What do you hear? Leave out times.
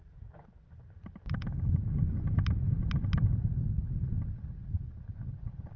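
Mountain bike descending a rocky trail: sharp clacks and rattles from the bike and tyres over loose stones, under a low rumble.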